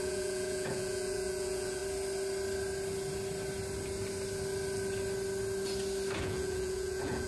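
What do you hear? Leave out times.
Alloyd Aergo 8 Duo rotary blister-sealing machine running.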